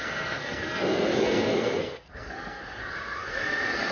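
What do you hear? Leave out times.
Traxxas UDR RC truck driving fast on gravel.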